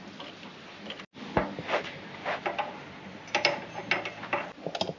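Sharp metal clicks and light clatter, in irregular clusters, from tools working an AN fitting on a braided fuel line.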